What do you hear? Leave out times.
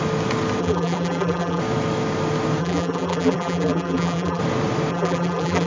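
Steady hum of an ice-cream-roll cold plate's refrigeration unit.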